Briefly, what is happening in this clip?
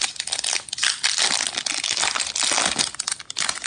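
A baseball card pack's wrapper being torn open and crinkled by hand.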